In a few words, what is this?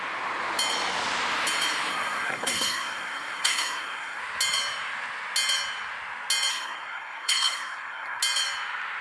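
crossing bell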